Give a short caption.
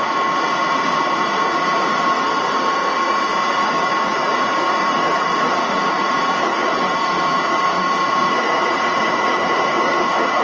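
Karger metal lathe parting off a spinning metal workpiece at 300 RPM: a steady high whine from the machine under the rough, noisy cutting of the parting tool biting into the groove.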